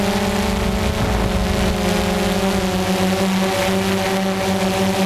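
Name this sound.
drone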